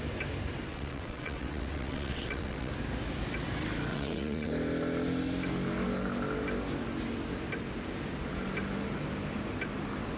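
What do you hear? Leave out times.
Street traffic at a city intersection: a steady low rumble of engines.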